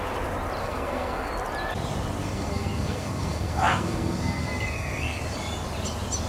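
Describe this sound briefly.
Outdoor ambience: a steady background hiss with short bird chirps and tweets here and there.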